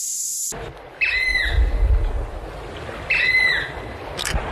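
A high steady insect hiss that cuts off about half a second in, then three loud piping calls of a variable oystercatcher about two seconds apart, each a short arched note, over a low rumble of background noise.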